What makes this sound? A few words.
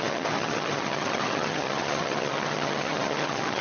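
river rapids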